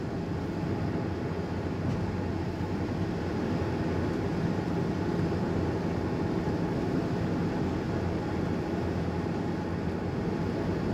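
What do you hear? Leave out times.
Steady road noise and engine hum heard inside a car cabin while driving along a highway: an even low rumble from the tyres and engine that does not change.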